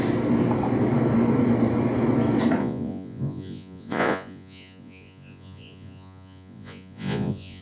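A spoon stirring yeast and sugar into warm water in a glass measuring cup, a steady scraping and swishing for about three seconds. It is followed by a single sharp knock about three and a half seconds in and a brief clatter near the end as kitchen bowls are handled.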